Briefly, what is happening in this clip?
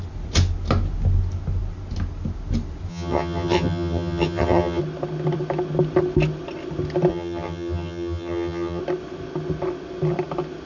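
Scattered small clicks and ticks of the exposed gears and mechanism parts of a Hasselblad 2000FC camera being turned and handled by hand while the gear timing and alignment are tested.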